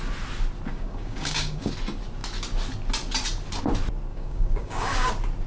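Pet cooling vest being pulled onto a dog and fastened: fabric rustling and rubbing, with several short rasping bursts, the longest about four and a half seconds in.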